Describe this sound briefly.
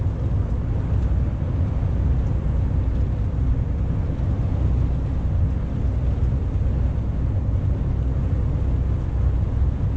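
Steady low drone of a MAN truck's engine and road rumble heard inside the cab while cruising at a constant motorway speed, with a few faint steady tones over the rumble.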